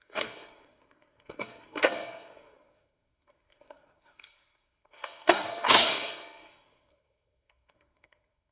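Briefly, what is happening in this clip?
Ruger 10/22 rifle being reloaded: sharp metallic clacks and clicks of the magazine and bolt.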